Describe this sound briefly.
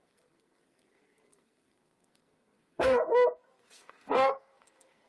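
Beagle baying and barking.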